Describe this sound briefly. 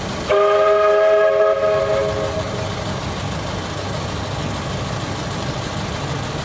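Steam locomotive BB18¼ 1079 sounding its chime whistle.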